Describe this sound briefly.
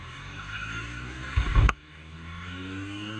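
Suzuki Bandit 1250S inline-four engine running at a low, steady cruise.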